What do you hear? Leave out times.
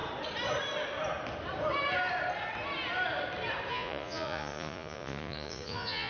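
Basketball game sounds in a large gym: a basketball dribbled on the hardwood court, with the voices of players and spectators calling and chattering throughout, all echoing in the hall.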